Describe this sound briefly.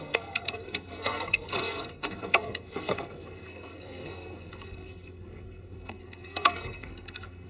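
Sailboat winch ratchets and deck hardware clicking irregularly as the crew trims the spinnaker sheets through a gybe.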